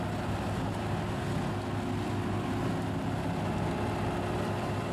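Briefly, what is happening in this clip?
Tractor engine under load driving a front-mounted forestry mulcher, whose rotor grinds poplar trunks, branches and soil into the ground. It makes a loud, continuous, unbroken roar with a steady whine over it.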